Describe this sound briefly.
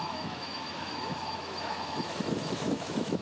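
Handley Page Victor K2's four Rolls-Royce Conway jet engines whining as the aircraft taxis toward the listener: two steady high whistles over a broad rumble, growing steadily louder.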